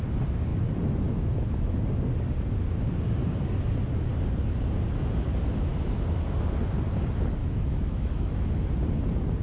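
Ocean surf breaking and foaming over a shallow reef, with heavy wind buffeting the microphone; a steady, loud rush.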